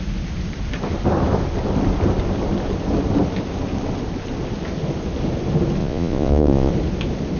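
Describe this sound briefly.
Steady rain falling through a thunderstorm, with repeated thunder.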